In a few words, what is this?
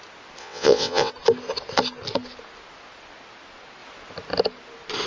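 rifle handling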